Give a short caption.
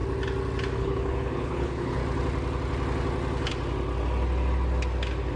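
Dodge Challenger Hellcat's supercharged 6.2-litre HEMI V8 running steadily at idle, with a few sharp ticks standing out over the engine note. This is the strange noise the owner is chasing, which he likens to valve chatter.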